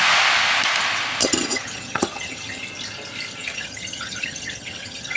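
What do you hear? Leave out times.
Handling sounds of potting a rooted serissa cutting into soil in a plastic pot set in a foil tray: scattered light clicks and taps.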